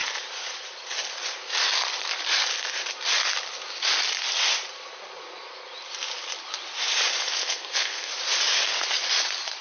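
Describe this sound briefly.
Outdoor ambience with irregular short rustles and crackles, some coming in quick runs, over a steady background hiss.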